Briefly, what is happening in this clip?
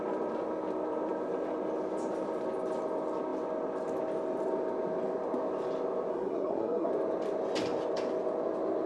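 Electric motor of a roll-up projector screen running steadily as the screen rises, a hum made of several steady tones.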